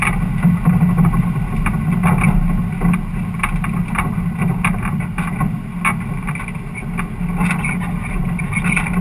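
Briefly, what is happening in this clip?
Ford Cortina speedway car's engine running at steady, even revs, heard from inside the stripped-out cabin, with constant rattles and knocks from the car body over the dirt.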